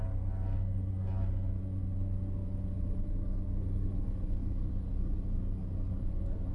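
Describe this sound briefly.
Propeller airliner's engine at takeoff power during the takeoff roll, heard from inside the cockpit.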